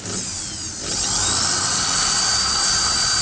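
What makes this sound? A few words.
electric drill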